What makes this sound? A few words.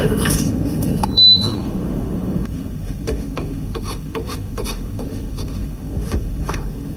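spatula scraping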